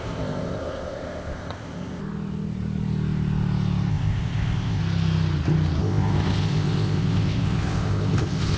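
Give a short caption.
Several motorcycles pass in turn and pull away.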